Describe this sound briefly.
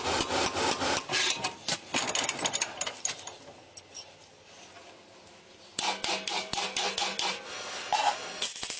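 Workshop tools cutting and rubbing at wood or similar material. Runs of rapid, even strokes alternate with stretches of steady noise, and the work pauses now and then.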